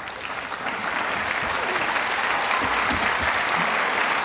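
Theatre audience applauding at the end of a performance, the clapping swelling about a second in.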